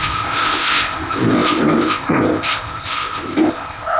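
Irregular knocks and scrapes of things being handled, loudest about two seconds in, over a faint steady hum.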